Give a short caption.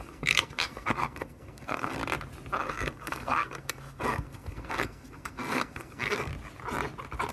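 Soaked leather being pressed, rubbed and folded by hand to wet-form it around a tin.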